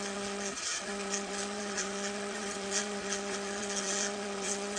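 Y-axis stepper motor of a homemade RAMPS-driven 3D printer moving the bed, giving a steady whine with overtones. It stops briefly just before a second in, then runs again until shortly before the end.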